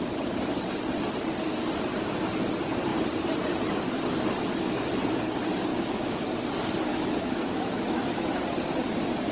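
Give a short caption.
Cotton ginning factory machinery running: a steady drone with a constant low hum that holds level throughout.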